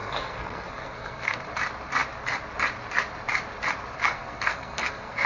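Pepper mill being twisted to grind pepper, its mechanism clicking about three times a second, a dozen clicks in a row starting about a second in.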